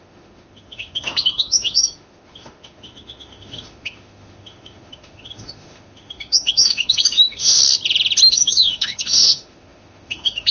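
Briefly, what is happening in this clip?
A small songbird singing.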